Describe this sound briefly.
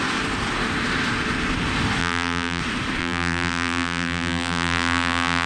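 Large diesel farm machinery running steadily during corn harvest.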